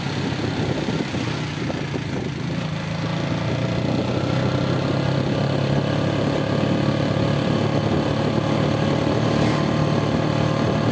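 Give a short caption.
Benelli Motobi 200 EVO's single-cylinder engine running steadily while riding at a cruise, with wind and road noise.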